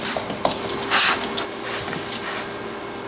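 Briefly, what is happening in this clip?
Yellow Labrador retriever puppy playing with a plush toy on a hardwood floor: scattered clicks, scrabbles and knocks of claws and body on the boards.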